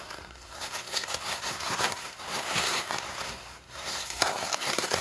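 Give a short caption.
Plastic bubble wrap crinkling and crackling continuously as it is handled, slit open with a knife and pulled apart to free a package.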